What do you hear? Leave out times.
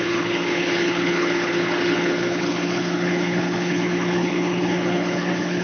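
Forage chopper mill running with a steady motor hum while corn stalks and alfalfa are fed into its chute.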